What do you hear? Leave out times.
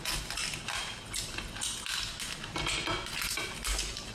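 Cooked lobster shell being cracked and picked apart by hand on a plate.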